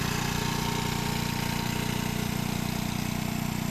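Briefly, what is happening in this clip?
Vespa Primavera scooter engine running steadily as the scooter is ridden at walking pace, held on the throttle against the rear brake.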